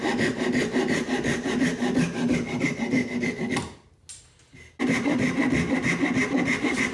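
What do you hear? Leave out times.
Small hand saw cutting through a wooden lure blank with fast, even back-and-forth strokes.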